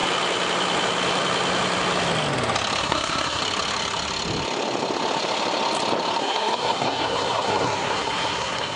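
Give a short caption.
International MaxxForce DT diesel engine of a 2009 International 4300 truck running steadily.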